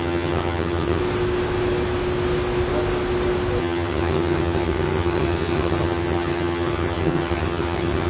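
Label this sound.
fan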